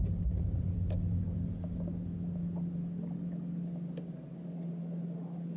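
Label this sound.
boat motor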